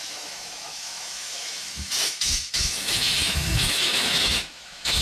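Compressed-air blow gun hissing as it blows air through spray-gun parts to clear them. The blast gets louder about one and a half seconds in, stops near the end, then comes once more in a short burst.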